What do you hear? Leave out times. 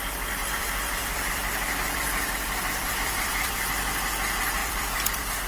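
Chevrolet utility truck engine idling steadily at about 800 rpm.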